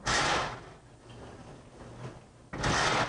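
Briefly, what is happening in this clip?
Lecture-hall sliding blackboard panels being moved.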